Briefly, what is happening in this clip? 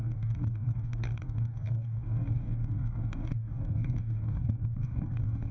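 Steady low rumble of a cyclocross bike riding fast over bumpy dirt and grass, heard on a camera carried by the rider. Frequent sharp clicks and rattles come from the bike jolting over the rough trail.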